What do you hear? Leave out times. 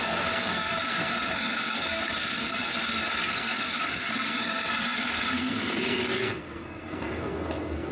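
A turning tool cutting into a spinning Albizia lebbeck bowl blank on a wood lathe, making a steady rough scraping hiss.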